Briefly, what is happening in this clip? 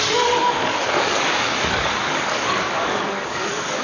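Ice hockey game sound in an indoor rink: spectators' voices and shouts over skate scrapes, with a few sharp knocks of sticks, puck and boards.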